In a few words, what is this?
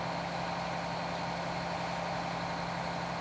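diesel railcar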